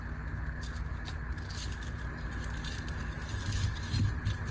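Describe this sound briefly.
Keys and hex screwdriver bits on a carabiner keychain clinking and jangling as bits are fitted into keychain bit holders. There are scattered small clicks.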